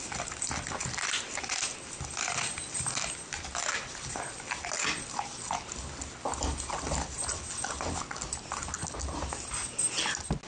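Siberian husky chewing a raw meaty bone, with irregular sharp crunches every second or so that grow fainter into quieter gnawing in the second half.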